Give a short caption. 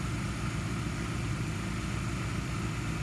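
Small motorcycle engine idling steadily, an even low hum with no revving.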